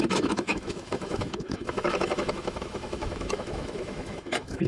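A car jack being worked with its metal handle to lift the rear wheel: irregular clicks, rattles and scrapes, with two sharp knocks near the end.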